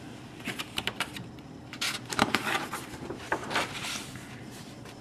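A hand turning the page of a large hardcover picture book: short crisp paper rustles and flicks, coming in a few small clusters.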